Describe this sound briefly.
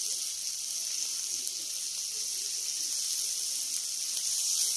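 Chicken keema, onions and spring onion sizzling in oil in a stainless steel pan as they are stirred with a silicone spatula: a steady frying hiss.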